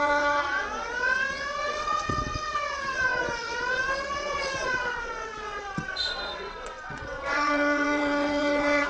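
Spectators' noisemakers at a football match: a steady horn blast, then a long siren-like wail that rises and falls in pitch twice over about six seconds, then another steady horn blast of about a second and a half.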